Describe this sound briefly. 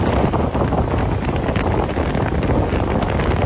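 Wind buffeting the microphone on a moving open motorboat, loud and gusty, over the rush of the boat's engine and water.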